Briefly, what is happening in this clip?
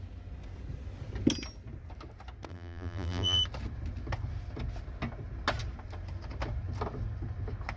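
Scattered plastic clicks and knocks as the rubber lever boot and plastic console cover of an excavator's right control stand are worked loose, over the steady low rumble of the excavator's diesel engine running.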